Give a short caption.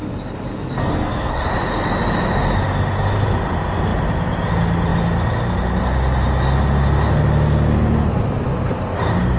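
Cabover Peterbilt 362's diesel engine pulling away under load.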